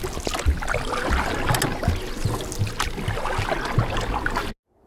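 Muffled underwater sound of swimmers in a spring pool, heard through a submerged camera: bubbling and splashing noise with clicks, and low thumps about three times a second from kicking. It cuts off suddenly near the end.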